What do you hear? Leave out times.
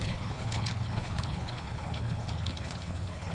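Golf cart driving along, with a steady low running hum and scattered light clicks and rattles.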